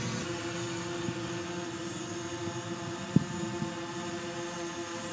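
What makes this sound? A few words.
drone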